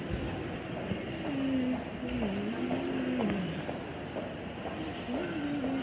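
Fountain jet shooting up and falling back into its pool: a steady rush of water.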